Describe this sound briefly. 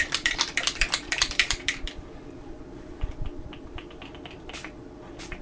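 Small pump-mist spray bottle of Distress Oxide Spray squirted onto paper in a quick run of short sprays. A few sparser, fainter sprays follow.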